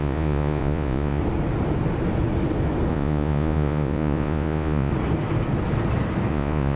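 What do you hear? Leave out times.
Steady, unbroken roar of jet aircraft engines running.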